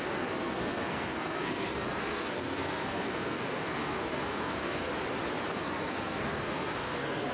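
Fast river rapids rushing steadily, a constant roar of white water.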